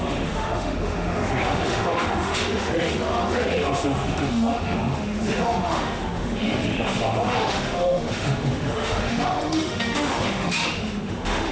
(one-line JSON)
{"title": "Paris, France - Paris café", "date": "2019-01-02 15:00:00", "description": "Traveling through Paris, we made a stop into a quiet bar. Calm sounds of tourists ans the barman making some coffee.", "latitude": "48.85", "longitude": "2.35", "altitude": "35", "timezone": "Europe/Paris"}